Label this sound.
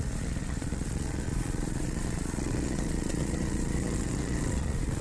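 motorcycle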